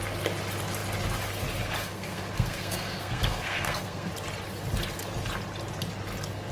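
Stir-fry of beef, broccoli and mushrooms simmering in sauce in a non-stick wok, with soft wet scrapes as a silicone turner stirs it, over a steady low hum.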